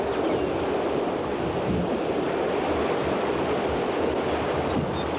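Whitewater of a river rapid rushing steadily around a drift boat.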